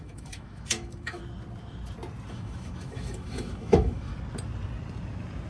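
Folding boarding ladder on a pontoon boat's stern being swung down into place: a sharp click about half a second in, small rattles, and a heavier thump about three and a half seconds in.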